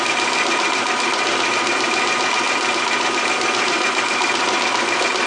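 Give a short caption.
Metal lathe running while turning down a steel bar for a drawbar: a steady mechanical drone with several steady tones.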